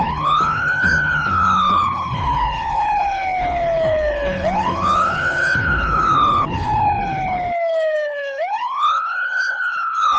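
Ambulance siren wailing in three cycles, each climbing quickly in about a second and then falling slowly over about three seconds. Underneath is the low rumble of the moving vehicle, which drops out shortly before the end.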